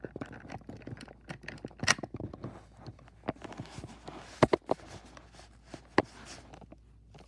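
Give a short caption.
Handling noise from a plastic Buzz Lightyear action figure being moved about in the hands close to the microphone: scattered clicks, knocks and scraping.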